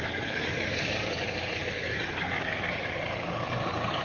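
Sonalika DI-745 III tractor's diesel engine running steadily while it tills with a rotavator.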